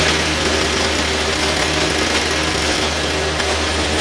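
A small petrol engine running steadily at idle, with no revving.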